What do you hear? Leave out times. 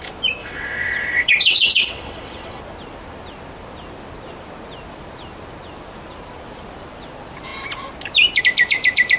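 Common nightingale singing.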